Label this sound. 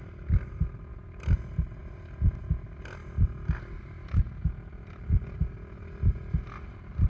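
ATV engine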